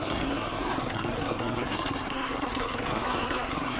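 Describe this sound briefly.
Single-cylinder four-stroke enduro motorcycle engine running loud under load on a rough trail, its pitch rising and falling with the throttle.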